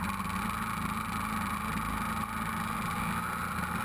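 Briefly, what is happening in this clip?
A twin-engine sand drag quad running at low, fairly even speed under way.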